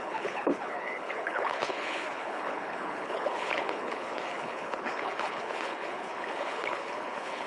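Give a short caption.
Kayak on open marsh water: a steady soft wash with scattered small knocks and splashes.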